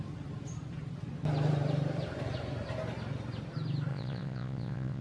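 Outdoor background: a steady low hum, louder from about one and a half seconds in. Over it, a bird chirps a quick run of short falling notes near the middle.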